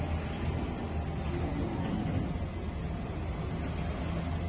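Steady low rumble of a Trolza-5275.06 Optima trolleybus in motion, heard from inside the passenger cabin.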